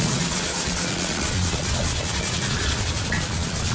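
Colored pencil rubbed rapidly back and forth on drawing paper: a faint, dry scratching of dense shading strokes.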